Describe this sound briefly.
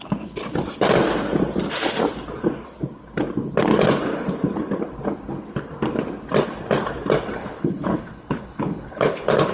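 Fireworks and firecrackers going off all around, heard from inside a car: a long, irregular run of pops and bangs, with a few louder bangs among them.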